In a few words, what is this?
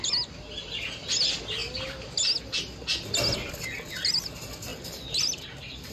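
budgie chick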